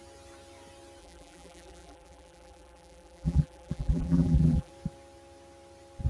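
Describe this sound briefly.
Steady electrical hum, with short low thumps.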